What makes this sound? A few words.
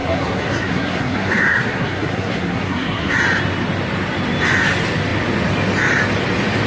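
crow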